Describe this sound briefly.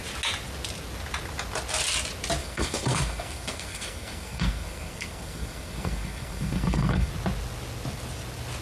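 Scattered short, crackly rasps as black pepper is dispensed from a spice container over an omelette in a cast iron skillet.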